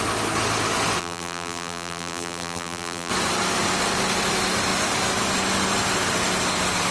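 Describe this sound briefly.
Diesel engines of an Iveco Eurotrakker concrete mixer truck and a John Deere tractor running steadily.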